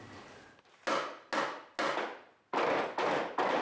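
Six sharp percussive hits, each fading quickly, spaced about half a second apart and starting about a second in.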